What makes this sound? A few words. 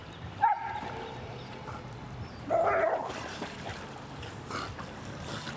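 dog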